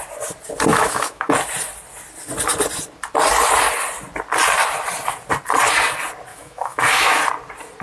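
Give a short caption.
Sand and cement mix being crumbled and sifted by hand in a plastic tub: irregular gritty rustles and trickles as it falls through the fingers, with crunches of clumps breaking.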